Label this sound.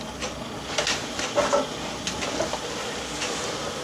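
knife strop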